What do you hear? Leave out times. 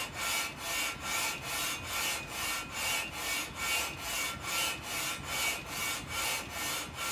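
An aluminum cylinder head being pushed back and forth by hand over 80-grit sandpaper on a flat table saw top.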